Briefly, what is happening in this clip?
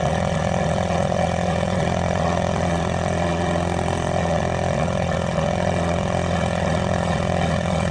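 Ford Focus RS 2.3-litre turbocharged four-cylinder idling loud and steady just after a cold start. It runs through a straight-through ETS exhaust with no catalytic converters, resonators or mufflers.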